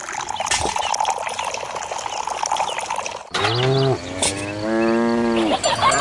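Water trickling and splashing from a small pipe into a pond. After an abrupt cut a little past halfway, a cow moos in two long calls, and another wavering animal call follows near the end.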